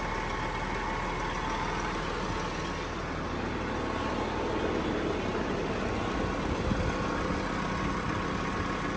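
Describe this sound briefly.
Freshly rebuilt-in heavy-truck diesel engine idling steadily on its first run, sounding quiet and smooth, which the owner takes for a good motor with good compression.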